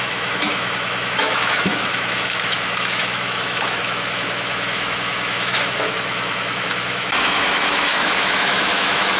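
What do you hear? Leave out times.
Tractor diesel engine running steadily to power a hydraulic log splitter.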